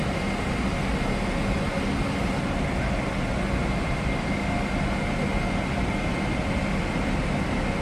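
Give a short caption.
Steady rush of cabin air conditioning inside a Boeing 777-300ER before departure, with a low hum and a thin high whine under it.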